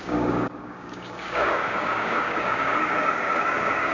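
Countertop blender switched on with a click, its motor coming up to a steady run about one and a half seconds in as it churns a liquid brine of water, spice powder and butter extract.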